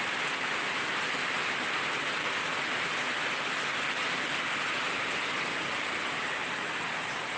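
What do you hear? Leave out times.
Heavy tropical-storm rain falling steadily, an even hiss.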